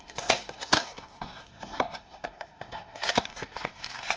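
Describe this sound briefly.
Trading-card pack wrapper being torn open and crumpled by hand.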